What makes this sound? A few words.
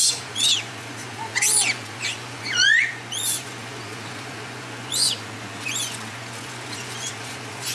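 animal calls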